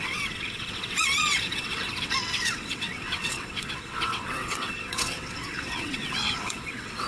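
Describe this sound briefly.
Wetland dawn chorus of many birds chirping and calling over the water.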